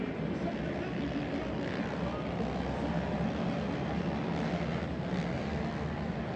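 A pack of quad ATVs racing around a dirt track, their engines merging into a loud, steady drone.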